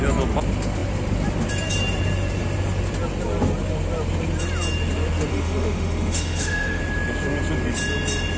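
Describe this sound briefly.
Engine of a sightseeing road train running with a steady low drone, heard from its open carriage, with people's voices in the background.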